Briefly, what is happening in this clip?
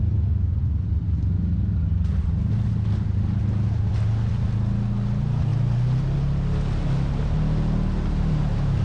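Side-by-side UTV engine running under varying throttle, its pitch wavering up and down.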